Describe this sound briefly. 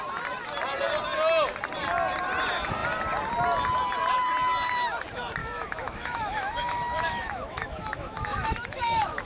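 Shouting voices of soccer players and sideline spectators carrying across an open field, many overlapping short calls.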